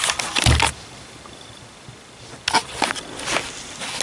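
Handling noise from a handheld laser and camera: a cluster of sharp clicks and rustles about a second in, another cluster about three seconds in, and a single click near the end.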